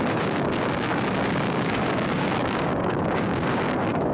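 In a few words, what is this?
wind noise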